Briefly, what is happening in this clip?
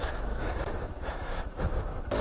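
Motorcycle ridden over a rough off-road track, its engine running under a heavy low rumble with many short knocks and rattles.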